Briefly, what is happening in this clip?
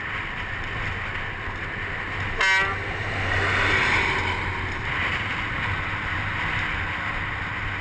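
Steady wind and road noise on a moving vehicle's microphone.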